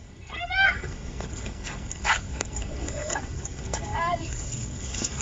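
A cat meowing twice: a short call that rises and falls about half a second in, and a second, quieter one about four seconds in, over faint background noise.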